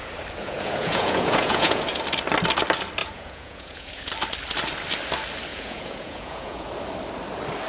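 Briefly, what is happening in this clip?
Foley of a mass of household belongings (plastic toys, crockery, bubble wrap) sliding and clattering across wooden floors in a rushing, surf-like torrent. It comes in swells.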